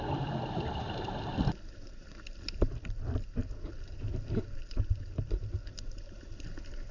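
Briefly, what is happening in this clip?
Scuba regulator heard underwater: about four gurgling bursts of exhaled bubbles over a low rumble of water against the camera housing.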